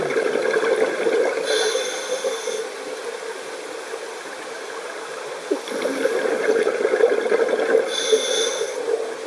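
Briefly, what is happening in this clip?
Scuba diver breathing through a regulator underwater: short hisses of inhalation through the demand valve and three longer stretches of exhaled air bubbling out, over a steady underwater hiss.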